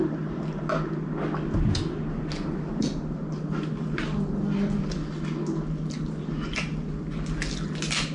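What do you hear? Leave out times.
Sloppy, noisy eating: wet chewing and lip-smacking heard as many short clicks, with hands picking through the food.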